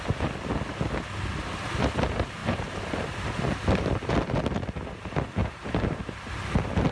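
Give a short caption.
Open-air truck driving over a bumpy dirt road: engine rumble, rattling jolts and wind buffeting the microphone.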